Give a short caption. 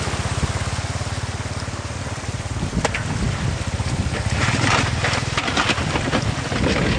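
Steady rush of shallow water flowing over mud, with a low, steady hum underneath.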